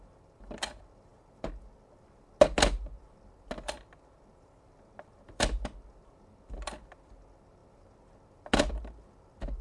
Sound effects > Objects / House appliances
COMTelph-Blue Snowball Microphone, CU Landline Pushbutton, Pick Up, Hang Up, Slam Reciever Nicholas Judy TDC
A landline pushbutton telephone picking up, hanging up and slamming the reciever.